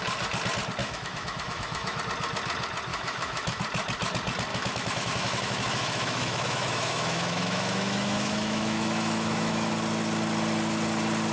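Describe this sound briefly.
A Briggs and Stratton 5 HP single-cylinder engine on a wood chipper is pull-started on its recoil starter.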